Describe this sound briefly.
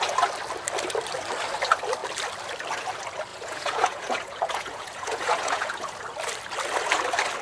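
Small waves lapping against the hull of a wooden rowing boat.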